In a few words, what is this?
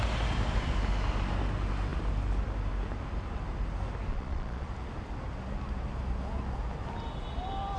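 traffic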